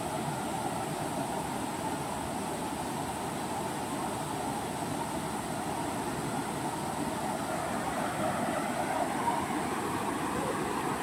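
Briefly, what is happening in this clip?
Steady rushing of a river running over rapids, an even, unbroken wash of water noise.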